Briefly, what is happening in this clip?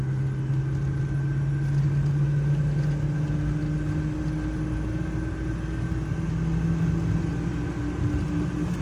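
Tofaş Doğan SLX's 1.6-litre fuel-injected engine, running on LPG, pulling hard, heard from inside the cabin.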